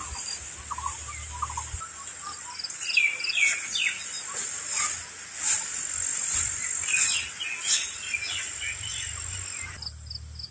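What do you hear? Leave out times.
Outdoor ambience with birds chirping now and then.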